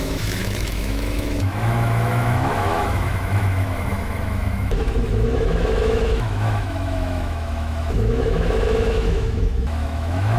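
Car engine revving up and easing off several times, its pitch rising and falling again and again.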